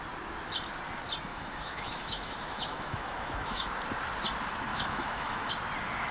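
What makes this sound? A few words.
bird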